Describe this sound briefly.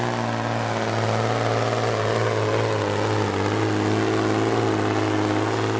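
Tuned diesel engine of a pulling truck running hard under heavy load as it drags the weight sled.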